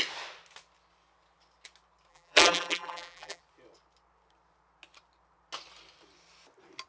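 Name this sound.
shotgun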